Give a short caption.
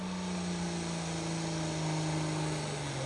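Diesel engine of a red International Harvester 5488 pulling tractor under full load, dragging the weight sled down the track.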